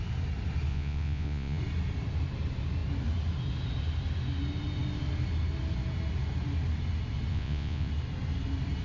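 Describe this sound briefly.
Steady low rush of airflow around a glider in flight, heard inside the cockpit, with faint short tones coming and going over it.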